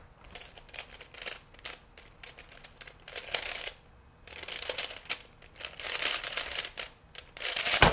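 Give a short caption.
Plastic 3x3 Rubik's cube being turned at speed in a speedsolve, a rapid clicking and clattering of layers in quick bursts.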